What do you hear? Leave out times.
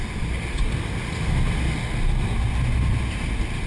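Low, steady rumble of wind on the microphone and a sportfishing boat running through the sea.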